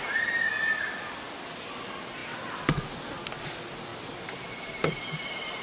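High, steady whistled animal calls, a few at the start and another near the end, with three sharp clicks in between.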